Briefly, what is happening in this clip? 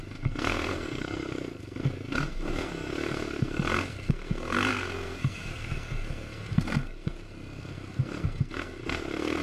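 Honda TRX450ER quad's single-cylinder four-stroke engine racing hard, revving up and down again and again, with frequent clattering knocks as the machine bounces over the rough trail.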